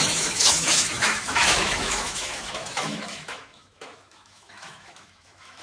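A man and a stepladder crash down onto a tiled floor: loud clattering mixed with a dense hiss for about three and a half seconds, then it dies down to quiet knocks.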